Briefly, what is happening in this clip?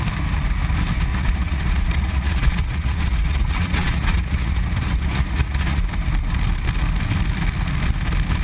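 Steady wind rush and engine drone of a BMW R1200RT boxer-twin motorcycle cruising at highway speed, heard from behind its windscreen.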